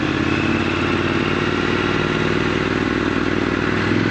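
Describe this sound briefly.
Triumph Scrambler 1200 XC's parallel-twin engine under way in traffic, rising in pitch as it accelerates and dropping at each gear change, several times over.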